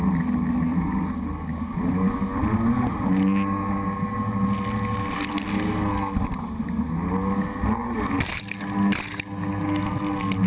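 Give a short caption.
Jet ski engine running under throttle, its pitch rising and falling as it speeds over waves, with water splashing against the hull.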